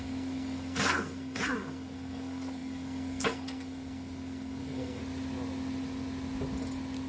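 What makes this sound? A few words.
impact wrench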